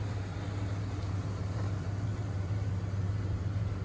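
A 1978 Lincoln Town Car's 460 V8 idling, a steady low hum that does not change.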